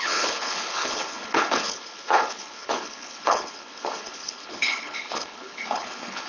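Footsteps on a hard floor with light knocks, about one every half second to second, as someone walks around a room, and a brief high squeak about five seconds in.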